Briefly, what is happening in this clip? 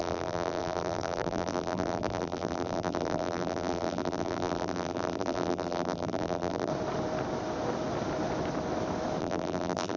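Boat engine running at a steady hum, with wind on the microphone and rushing water beneath it.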